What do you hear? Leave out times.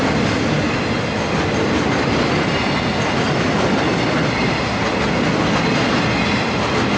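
Freight train of container wagons rolling past at speed, its wheels clattering over the rail joints with a steady rumble and scattered knocks.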